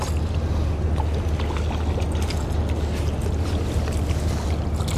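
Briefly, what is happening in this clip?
A steady low rumble throughout.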